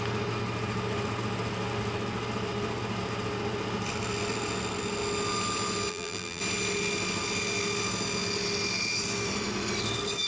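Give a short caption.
Vertical bandsaw running with a steady motor hum while its blade makes a series of short cuts into plywood.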